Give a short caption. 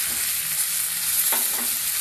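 A spatula stirring small puffed-rice dumplings (pori kozhukkatta) in a steel pan over a steady sizzle of the spiced oil, with a few scraping strokes of the spatula against the pan.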